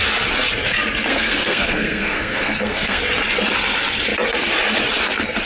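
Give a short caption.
Mountain bike tyres rolling over a trail thick with dry fallen leaves: a dense crackling rustle with scattered small clicks and knocks.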